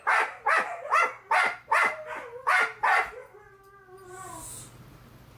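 Huskies complaining to each other: a quick run of loud, short barking calls, about two a second, ending a little past three seconds in with one drawn-out call that falls in pitch.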